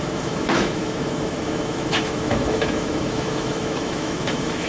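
Kitchen utensils being handled on a worktop: one sharp knock about a second in, then a few light clicks and taps, over a steady hum.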